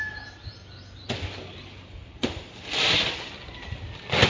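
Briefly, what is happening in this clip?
Coconut palm fronds being cut and pulled loose high in the tree.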